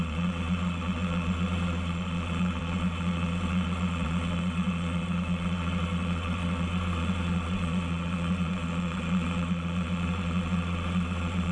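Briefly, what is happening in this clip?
An engine running steadily at one speed: a low, even drone that does not change.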